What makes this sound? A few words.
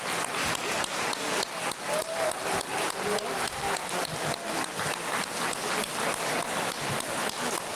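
clapping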